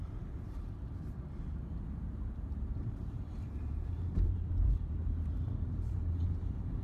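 Steady low road and engine rumble inside a car's cabin as it creeps along in traffic, with two loud thumps close together about four and a half seconds in.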